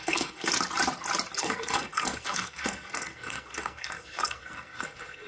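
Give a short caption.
UHT milk glugging from a carton's spout into a plastic measuring jug.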